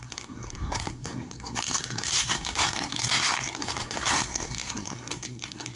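Foil wrapper of a Tim Hortons Upper Deck hockey card pack crinkling and tearing as it is ripped open by hand, loudest in the middle and easing off near the end.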